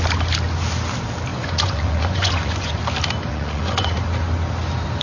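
Plastic pool skimmer net sloshing and scraping through a small muddy puddle, with scattered short splashes and knocks. A low steady hum runs underneath.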